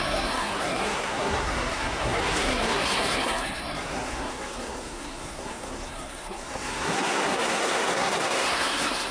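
Small surf washing up a sandy beach, with the wash swelling twice, about two seconds in and again near the end.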